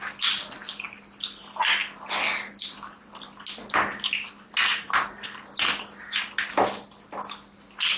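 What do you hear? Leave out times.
Wet, irregular smacking and squishing of eating by hand: fingers mashing rice into dal and curry, and open-mouthed chewing.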